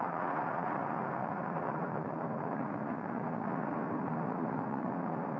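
Steady, even roaring rumble of a nuclear bomb test explosion on an old film soundtrack, thin and muffled, with no deep bass.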